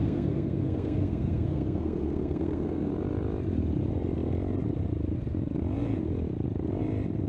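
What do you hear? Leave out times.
Racing ATV engine running hard under load, its pitch rising and falling over and over as the rider accelerates, shifts and backs off.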